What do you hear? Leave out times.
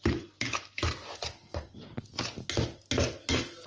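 Hand whisk beating eggs, sugar and mashed banana into batter in a bowl.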